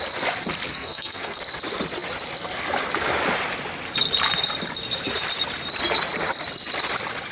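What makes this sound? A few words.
insects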